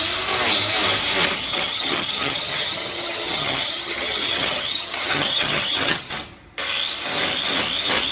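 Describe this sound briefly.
Angle grinder with a hoof-trimming disc grinding down a cow's hoof: a loud whine whose pitch dips and recovers again and again as the disc bites into the horn.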